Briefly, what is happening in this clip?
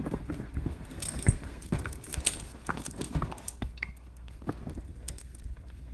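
A Vizsla play-biting and mouthing a person's hand, its metal collar tag jingling in several short spells, among scattered soft clicks and snaps of its jaws.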